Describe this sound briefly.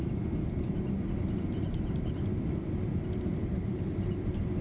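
Steady engine and airflow roar of a Boeing 767-300ER heard inside the passenger cabin on final approach.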